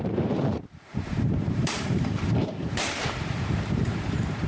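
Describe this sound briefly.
Shotgun shots at driven pheasants from several guns: about eight sharp reports, irregularly spaced, over a steady rumble of wind on the microphone.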